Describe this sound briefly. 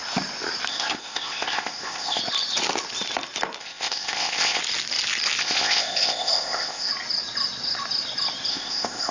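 Insects chirping in a steady, rapidly pulsing high trill.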